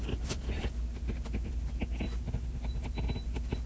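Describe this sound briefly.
Handwriting on an iPad touchscreen: a run of soft, irregular ticks and scrapes as the letters are drawn, over a low steady hum.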